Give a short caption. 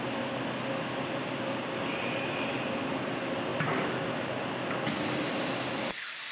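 Hypertherm HD plasma torch on a CNC bevel head cutting a hole in a steel pressure-vessel dome.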